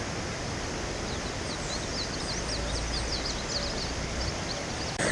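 Birds chirping in a quick run of short, high, thin notes over a steady outdoor background hiss. Near the end the background noise jumps suddenly louder.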